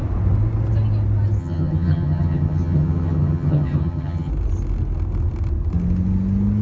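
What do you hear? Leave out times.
Turbocharged Peugeot 106 GTI engine heard from inside the cabin, pulling hard on low wastegate boost of about 0.4 bar.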